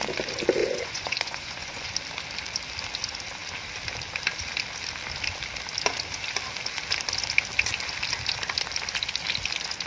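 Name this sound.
deep frying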